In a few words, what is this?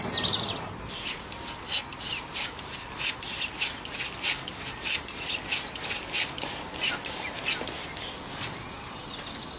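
water tap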